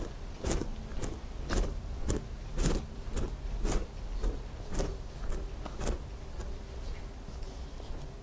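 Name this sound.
footsteps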